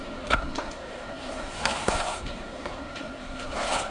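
A few faint sharp clicks and a short soft rustle of hands handling an opened UPS unit's metal chassis and plugging in its power cord.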